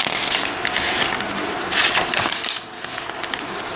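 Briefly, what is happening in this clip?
Crisp paper pages of a handmade journal being turned and handled, crinkling and rustling.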